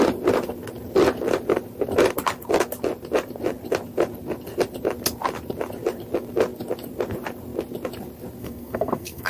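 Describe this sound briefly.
Close-miked crunching of chalky white slate pieces being bitten and chewed: rapid sharp crackles and snaps coming in dense clusters, over a faint steady hum.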